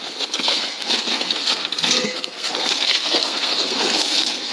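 Fiberglass insulation batts rustling and scraping as they are shoved into place under a floor, handled right against the microphone: a dense, steady crackle of small clicks.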